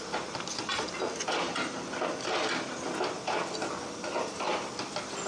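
Hand hammer striking a chisel on a sandstone block, a quick run of sharp taps about three a second as the stone is chipped and split by hand.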